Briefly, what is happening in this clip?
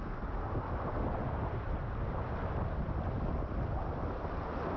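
Whitewater rapids rushing and splashing around a kayak, loud and close, with the water and wind buffeting the microphone into a steady roar of noise.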